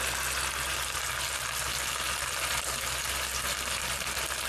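Seasoned chicken pieces sizzling on onions in a hot stainless steel pot: a steady crackling hiss of frying with many small pops.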